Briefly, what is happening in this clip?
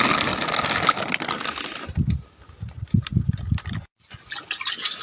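Pond water sloshing and dripping while a bag and a plastic bowl are handled at the surface. A few sharp clicks and handling knocks are scattered through it.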